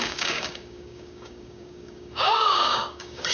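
Gift wrapping paper being torn and crinkled for under a second, then a short gasp-like vocal exclamation about two seconds in.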